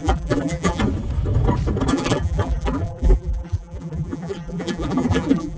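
A clamp is being worked by hand around a truck's exhaust pipe, with irregular small metallic clicks, scrapes and knocks.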